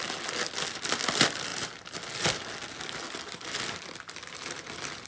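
Clear plastic bag crinkling as it is handled and pulled open, with a couple of sharper crackles about one and two seconds in.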